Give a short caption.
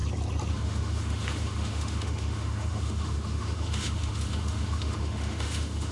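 Water pouring and trickling off a crab trotline as it runs up over the boat's side roller, over a steady low motor hum.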